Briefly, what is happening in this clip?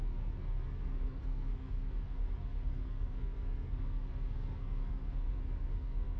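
Steady cabin drone of a double-decker bus, heard from the upper deck: low engine and road rumble with a constant hum, unchanging throughout.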